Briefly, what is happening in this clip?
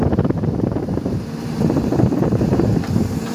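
JCB 3DX backhoe loader's diesel engine running steadily under working load as the backhoe digs and loads broken rock, with scattered sharp knocks and clatter of stones against the bucket.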